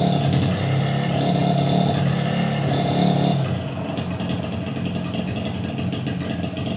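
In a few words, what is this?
motor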